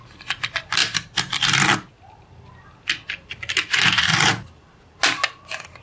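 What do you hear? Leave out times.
Small magnetic balls clicking sharply as they snap together, between short bursts of scraping as they are pushed and slid into place.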